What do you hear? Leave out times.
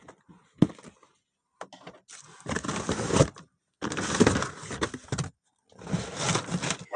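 Scissors cutting and pulling at the plastic twine tied around a cardboard box, with a few sharp snips among scraping and rustling.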